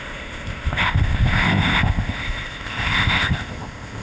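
River water splashing and rushing around an inflatable raft as it is paddled, swelling twice: about a second in and again about three seconds in.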